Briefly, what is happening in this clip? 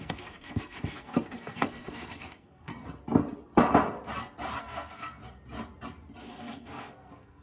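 Metal scraper scraping rust off the steel housing of a fog machine in rapid rubbing strokes.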